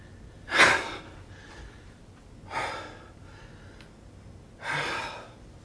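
A man breathing out heavily three times, about two seconds apart, the first the loudest, between stretches of near silence.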